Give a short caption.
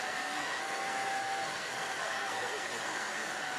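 Steady hiss of steam from the JNR Class C11 tank locomotive C11 227 while it stands on a turntable being slowly turned, with faint steady tones under the hiss.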